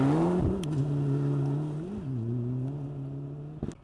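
Rally car engine at high revs, its pitch dipping and climbing back twice as the driver lifts and changes gear, then held steady before the sound cuts off abruptly near the end.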